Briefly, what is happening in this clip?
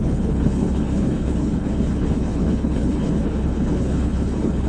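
Volvo EWR150E wheeled excavator's diesel engine running steadily under working load, a constant low drone heard from inside the operator's cab as the bucket levels sand fill.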